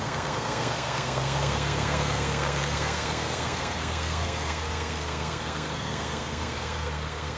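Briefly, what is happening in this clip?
Diesel engine of a 2009 International 7400 6x6 water truck running as it moves, under a loud hiss of water jetting from its spray heads onto the ground.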